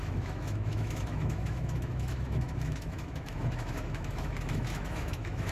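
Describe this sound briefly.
A car driving along a road covered in hailstone slush, heard from inside the cabin: a steady low engine and road rumble, with a dense crackle of small hits over it.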